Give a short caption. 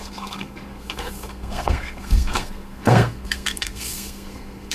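Cardboard trading-card box being handled: a lid lifted off and a sleeve slid off an inner box, with small taps and scrapes. There are a few knocks.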